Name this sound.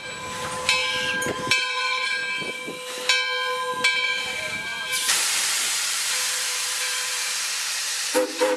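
steam locomotive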